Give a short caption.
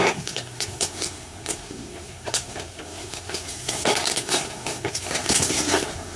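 Plastic comic-book bag crinkling and rustling as a comic and its cardboard backing board are handled and slid in.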